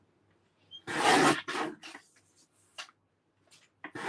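Black cardstock scraping across a paper trimmer: a loud swish about a second in, then a shorter one and a soft rustle later.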